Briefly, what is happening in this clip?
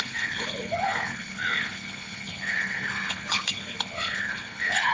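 Crows cawing repeatedly in the background.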